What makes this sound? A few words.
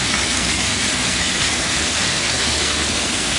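fountain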